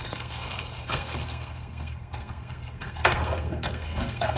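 Light, irregular taps and faint paper rustling from hands pressing glued decoupage paper down around the edge of a round wooden board, over a low steady hum.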